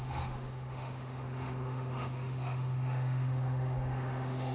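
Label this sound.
motor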